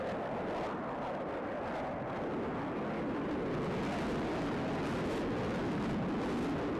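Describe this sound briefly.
Eurofighter Typhoon's twin Eurojet EJ200 turbofans at high power during a hard turn: a loud, steady jet noise with a crackling edge.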